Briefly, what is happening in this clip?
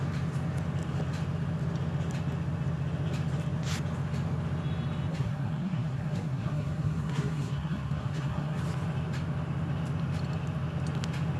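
A steady low mechanical hum, unchanging throughout, with a few faint clicks and taps.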